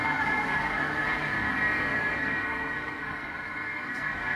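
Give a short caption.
Lagun FCM 152 milling machine running, a steady mechanical whine of several held tones over a low hum.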